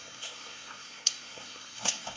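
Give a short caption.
A foil potato-chip bag crinkling as a hand reaches in, and potato chips crunching as they are eaten.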